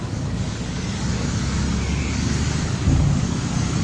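Wind buffeting the microphone outdoors, a steady low rumble that surges in a stronger gust about three seconds in. A faint short chirp sounds about two seconds in.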